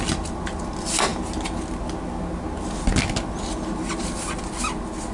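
Pokémon trading cards being handled in the hands: a few light card clicks and slides, the sharpest about a second in and another about three seconds in.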